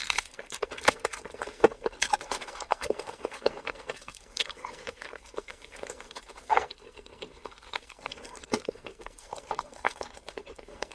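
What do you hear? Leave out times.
Close-miked eating of a whole roast chicken: crisp glazed skin crunching and crackling under bites, with chewing and wet mouth sounds in quick irregular clicks.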